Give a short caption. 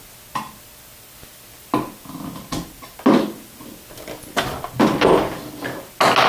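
Handling noise: irregular knocks, clunks and rattles as the shotgun-damaged old Dell desktop tower and loose parts around it are moved about.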